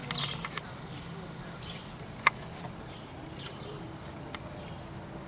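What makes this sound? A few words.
birds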